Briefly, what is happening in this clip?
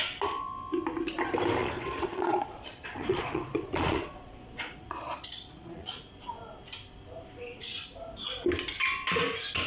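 Chunks of mango, red onion, tomato and curry leaves dropped by hand into a glass blender jar: irregular clinks, knocks and thuds against the glass, with rustling between them.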